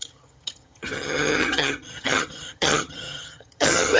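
A woman coughing and clearing her throat in a run of harsh bursts: one long burst about a second in, then several shorter ones, the last with a little voice in it. Loud and close to the microphone.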